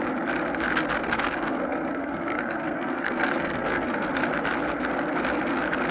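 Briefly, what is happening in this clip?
Steady rushing wind and road noise from an action camera on a racing bicycle riding at speed, with a few brief knocks.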